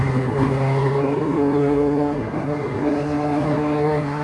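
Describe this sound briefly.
Tojeiro Jaguar racing car's Jaguar straight-six engine under race load, heard from the open cockpit.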